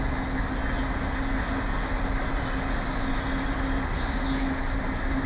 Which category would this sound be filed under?
Soundscapes > Nature